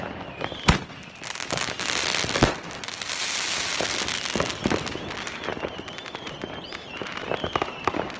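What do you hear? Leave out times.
New Year's Eve fireworks going off.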